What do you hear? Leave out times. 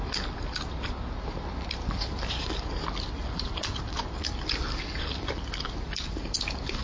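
Close-miked mouth sounds of biting and chewing a large steamed dumpling with an oily, savory filling.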